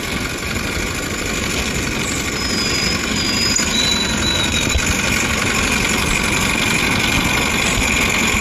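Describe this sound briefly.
Live-steam Regner Heisler garden-railway locomotive running.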